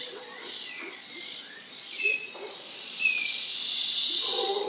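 Nature ambience with short bird-like chirps and two brief whistles, under a steady hiss that swells louder from about two and a half seconds in. A couple of low held tones come in near the end.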